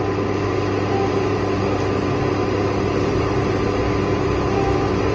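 Steady mechanical hum with a few constant tones, and a brief click near the end.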